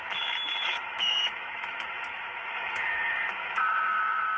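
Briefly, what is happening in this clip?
Super Star 2000 CB radio receiving, its speaker hissing with static as the channel selector is turned.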